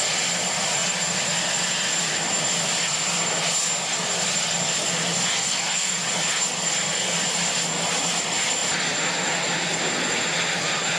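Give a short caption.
Marine One, a Sikorsky VH-3 Sea King helicopter, running on the ground with its rotors turning: a loud, steady turbine-and-rotor noise with a thin high whine throughout.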